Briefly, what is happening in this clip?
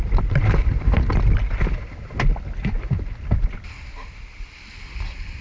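Wind buffeting the microphone.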